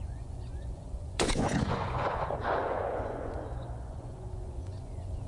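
A single shot from a 350 Legend AR-style rifle with a muzzle brake, a little under one and a half seconds in. Its echo rolls away over the next two seconds.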